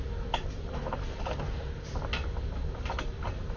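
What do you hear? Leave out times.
A few faint scattered clicks and taps of a steel roof bracket and M6 bolts being handled and fitted by hand, over a steady low rumble and a faint steady hum.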